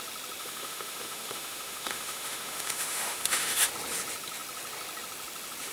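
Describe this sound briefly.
Mostly near silence, with a few faint small clicks and scratchy rustles as fingers and a small screwdriver press a plastic part into a die-cast toy body.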